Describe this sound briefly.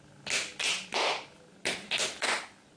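Two people playing a hand-clapping game: a quick run of sharp hand claps and palm slaps in uneven groups of two to four, about seventeen in all.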